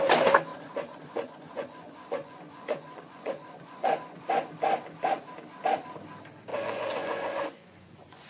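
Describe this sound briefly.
Epson EcoTank ET-2870 inkjet printer starting a test-page print job.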